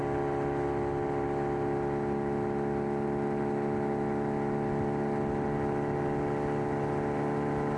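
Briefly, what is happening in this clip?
Outboard motor running under way on an aluminium motorboat, with water rushing along the hull.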